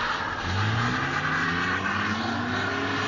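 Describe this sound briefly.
BMW drift cars' engines revving up and down again and again through slides.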